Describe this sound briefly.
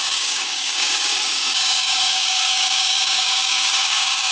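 Belt grinder running, its abrasive belt grinding the edge of a thin Damascus steel knife blank to cut out the blade profile.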